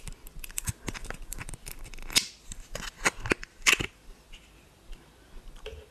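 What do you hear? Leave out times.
A thin plastic candy capsule crackling and clicking as it is twisted and pulled open by hand to free a gummy ball.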